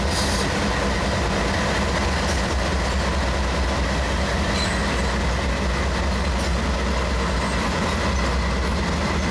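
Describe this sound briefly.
Several BNSF diesel-electric locomotives, GE C44-9W and EMD four-axle units, rolling past slowly at close range. Their engines give a heavy, steady low rumble, with scattered clicks of the wheels over the rail joints and switches.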